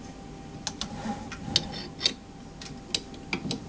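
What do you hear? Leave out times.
Small benchtop CNC lathe standing with its spindle stopped, giving a steady machine hum with a faint constant whine.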